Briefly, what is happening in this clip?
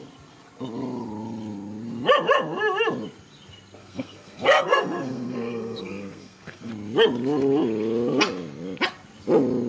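Dogs growling in a tense face-off.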